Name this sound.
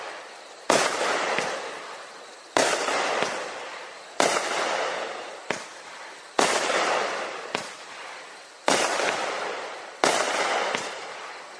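fireworks cake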